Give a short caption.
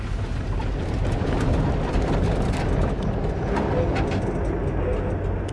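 Vehicle engine and tyres running over a rough, muddy dirt road, heard from inside the cab: a steady low rumble with frequent knocks and rattles from the bumps.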